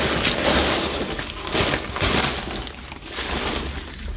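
Plastic mailer bag and bubble wrap crinkling and rustling as a parcel is pulled open by hand. The rustling is faint and uneven and dies down toward the end.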